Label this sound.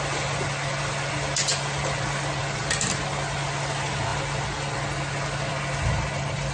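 stove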